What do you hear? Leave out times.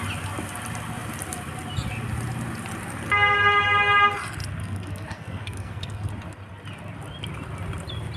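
Soya kebabs frying in hot oil in a pan over a wood fire, a steady soft sizzle.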